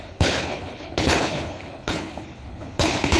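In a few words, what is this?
firework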